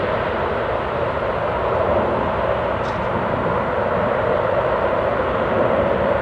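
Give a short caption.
The four Allison T56 turboprop engines of a Lockheed C-130H-30 Hercules rolling out along the runway after landing, heard at a distance.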